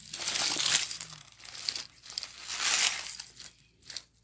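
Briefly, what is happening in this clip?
Tangled necklaces being handled and pulled apart: irregular rustling and crinkling with scattered small clicks.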